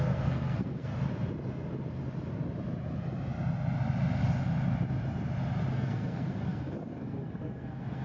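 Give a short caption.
New Holland TX32 combine harvester working under load as it cuts a standing crop: a steady drone of engine and threshing machinery that swells and eases slightly as the machine moves.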